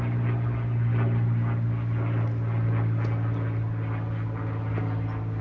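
A steady low mechanical drone with one strong low tone and evenly spaced overtones above it, like an engine or motor running, easing off slightly toward the end.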